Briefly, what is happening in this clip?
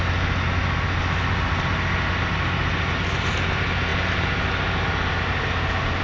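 A steady low hum with an even hiss.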